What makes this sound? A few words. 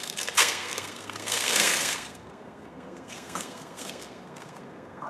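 masking paper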